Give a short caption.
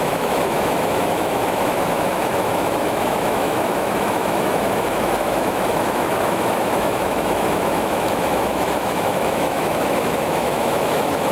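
Fast whitewater river rapids rushing steadily.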